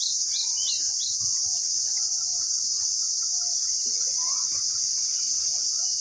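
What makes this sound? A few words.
birds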